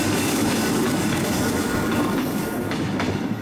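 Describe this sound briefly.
Intercity train hauled by a V43 'Szili' electric locomotive rolling past, its passenger coaches making a steady rumble with clicking wheels over rail joints and points and a few brief high wheel squeals.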